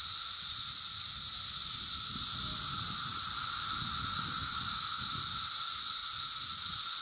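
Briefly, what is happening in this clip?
Brood X periodical cicadas in a dense chorus: a steady, unbroken high hissing drone with a fainter lower buzz beneath it, and an uneven low rumble underneath.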